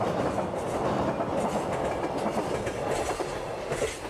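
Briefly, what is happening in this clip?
Container freight train hauled by an EF81 electric locomotive running across a steel girder bridge.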